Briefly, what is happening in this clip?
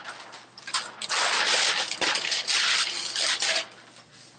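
Paper sheets and fabric rustling and crinkling as they are handled on the platen of an open heat press.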